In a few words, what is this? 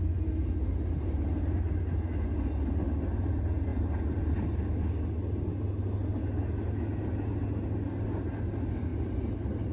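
freight train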